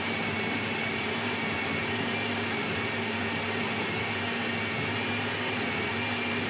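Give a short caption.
Countertop blender motor running steadily with a steady whine, blending a fruit-and-milk smoothie.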